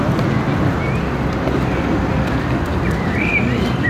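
A bird chirping briefly a few times over a steady background hiss of outdoor ambience.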